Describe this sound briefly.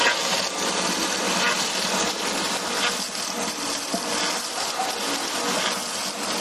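Log-turning wood lathe running, its cutter shaving a rotating log: a steady machine hum under a dense rasp of cutting, with a few scattered knocks.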